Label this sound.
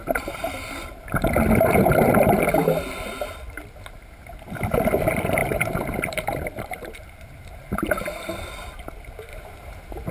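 water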